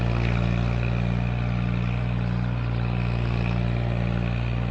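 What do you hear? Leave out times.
John Deere 1020 tractor's three-cylinder engine running as the tractor drives, getting louder and softer in stretches.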